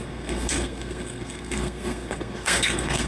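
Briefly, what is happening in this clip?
A man chewing a mouthful of grilled-pork larb with sticky rice and raw vegetables.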